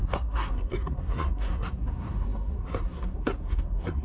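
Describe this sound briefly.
Close-mic eating sounds: a person biting into and chewing crispy fried chicken, with irregular crunches of the breading, over a steady low hum.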